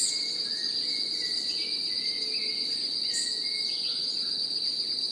Parque da Cantareira - Núcleo do Engordador - Trilha da Mountain Bike - ii
register of activity in the park